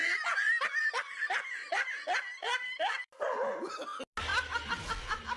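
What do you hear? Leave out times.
People laughing hard, in quick repeated bursts of laughter.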